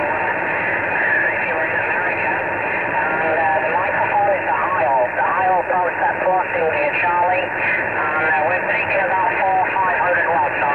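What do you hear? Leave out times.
A distant station's voice received over 11-metre CB radio from England, a long-distance skip contact. It is faint under a steady hiss of band noise and comes through the radio's speaker.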